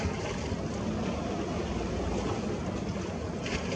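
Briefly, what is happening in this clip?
Sea surf washing steadily, with wind on the microphone.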